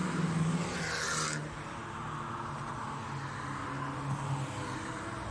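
Car engines running steadily as cars drive past one after another on a race-circuit straight, with a short rushing hiss about half a second in.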